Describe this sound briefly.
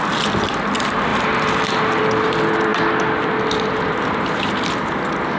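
A knife carving through roasted beef rib meat with soft squishy cutting sounds, and a few sharp clicks of the knife and fork against the bone or tray.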